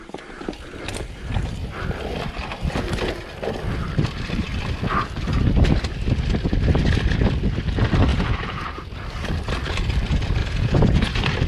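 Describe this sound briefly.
Downhill mountain bike descending a dry dirt trail at speed: tyres crunching over dirt and ruts, with constant rattling and knocking from the bike over bumps. Wind buffets the body-mounted camera's microphone as a heavy rumble underneath.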